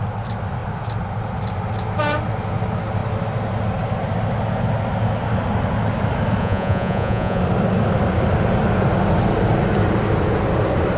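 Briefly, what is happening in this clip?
A heritage train running past and drawing closer, with a steady heavy rumble and regular clicks of wheels over rail joints.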